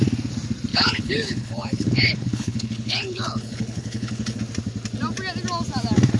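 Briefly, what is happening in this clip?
Four-wheeler (ATV) engine running steadily, with voices talking intermittently over it.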